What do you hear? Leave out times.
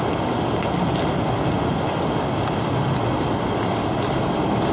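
Steady, faint chorus of insects in the background, with a few faint ticks.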